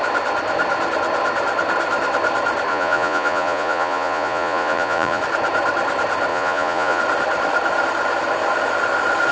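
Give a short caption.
Metal lathe running steadily as it turns a steel pin with a carbide tool, a constant motor and gear whine with cutting noise.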